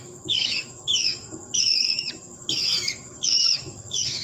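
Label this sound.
budgie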